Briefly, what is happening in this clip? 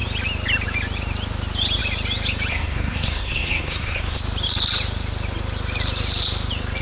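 Assorted wild birds chirping and twittering in short scattered calls, with a few sharp clicks.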